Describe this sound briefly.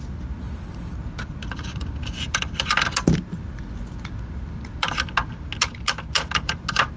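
Small hard plastic clicks and taps: Littlest Pet Shop toy figures being hopped and set down on a plastic toy bed.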